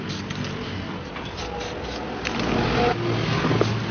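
Aerosol spray-paint can hissing in a pass of about two seconds partway through as it lays a thin coat of metallic black on a steel swing arm, with a few light clicks from the can being handled.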